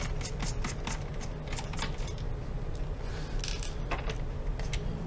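Irregular small clicks and ticks of a screwdriver backing screws out of the plastic underside of an Acer Aspire E15 laptop, over a steady low hum.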